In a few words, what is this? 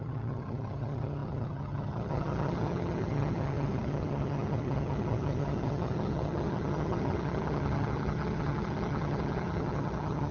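bus engine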